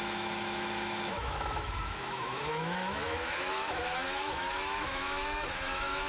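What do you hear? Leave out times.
A Ferrari SF71H Formula 1 car's 1.6-litre turbocharged V6 hybrid engine, heard onboard. It is held at steady revs on the grid.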